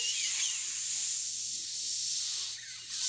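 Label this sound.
blowing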